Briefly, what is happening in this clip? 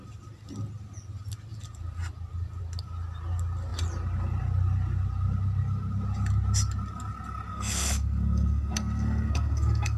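Hands tearing and breaking crisp deep-fried aloo kachoris: rustling and crackling of fried pastry.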